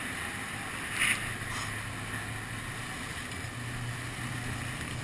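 Steady low hum of the parasail tow boat's motor heard from just above its deck, with wind on the microphone; a short rustle about a second in.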